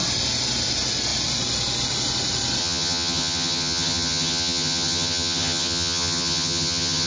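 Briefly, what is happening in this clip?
The machine-room equipment of a 1920s Otis elevator, its electric motors and traction machine, running with a steady high hiss over a low hum. A few faint clicks come through now and then.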